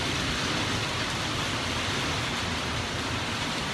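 Steady, even rushing noise of a thunderstorm outdoors, with no separate hits or thunder claps.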